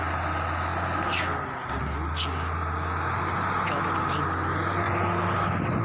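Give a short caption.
Diesel engines of a bulldozer and an excavator running steadily.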